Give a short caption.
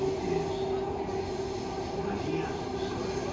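Dubai Metro train running between stations in a tunnel, heard from inside the carriage: a steady rumble of wheels on the rails with a steady hum over it.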